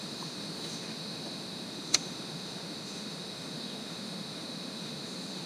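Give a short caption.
Steady high-pitched insect chorus, with a few sharp knocks now and then.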